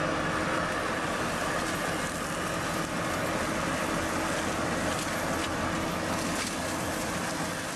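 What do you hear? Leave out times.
Skid steer loader's engine running hard with a Seppi Miniforst forestry mulcher working, its rotor shredding bush and wood. A continuous drone over a dense grinding noise.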